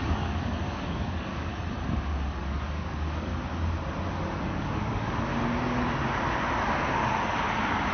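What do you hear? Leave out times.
Urban street traffic with motor vehicles passing.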